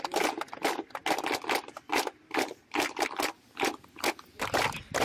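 A group of schoolchildren clapping together, first in a loose patter and then in a steady rhythm of about two to three claps a second.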